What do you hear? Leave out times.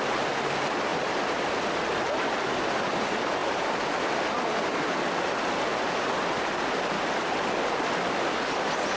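Mountain river rushing steadily over its rocky bed.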